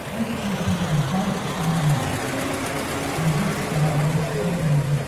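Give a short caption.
Vintage car's engine running as the car drives slowly past at close range, with a voice talking and crowd noise over it.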